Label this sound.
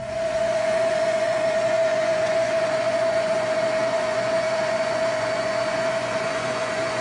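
vacuum cleaner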